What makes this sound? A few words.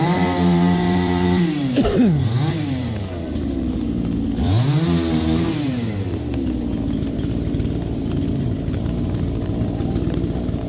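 chainsaw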